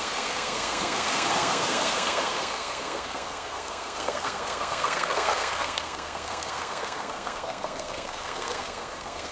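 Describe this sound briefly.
Sea-wave ambience.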